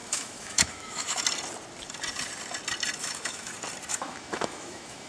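Garden rake scraping and raking over loose, dry soil in repeated strokes, covering freshly sown seed. A sharp knock comes about half a second in.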